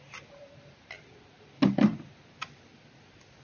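Handling clicks and knocks from a Doom Armageddon crossbow as it is brought down onto its bipod on a folding table: a few light clicks and a loud double knock about two seconds in.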